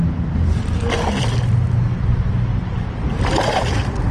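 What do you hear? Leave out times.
Hooked smallmouth bass splashing and thrashing at the water's surface as it fights the line, in three splashy bursts.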